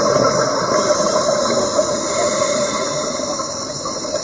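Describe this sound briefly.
Underwater bubbling and rushing from a scuba diver's exhaled bubbles and regulator, heard through the water as a continuous noise that swells and eases in surges.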